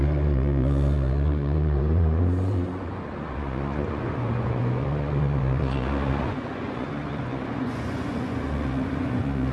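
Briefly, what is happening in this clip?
Nissan GT-R R35 twin-turbo V6 engines running at low speed.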